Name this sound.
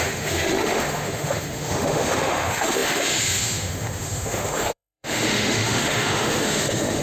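ocean waves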